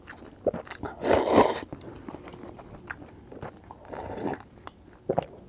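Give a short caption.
A person eating spicy instant noodles close to the microphone.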